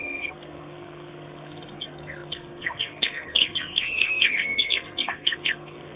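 High-pitched chirping calls in a quick series, with a thin whistle falling in pitch heard briefly at the start and again, longer, in the middle.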